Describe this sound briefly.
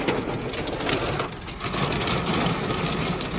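Hail and heavy rain drumming on a car's roof and windows, heard from inside the cabin.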